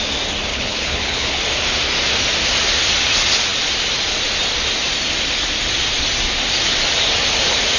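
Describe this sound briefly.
A large flock of blackbirds in the trees and flying overhead, many birds calling at once in a loud, dense, unbroken din.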